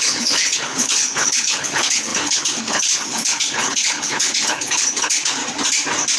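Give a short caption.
Pakistani-made Naz Industries 20 hp horizontal diesel engine running steadily, its big flywheel turning, with a rapid, even clatter of knocks from its firing and valve gear.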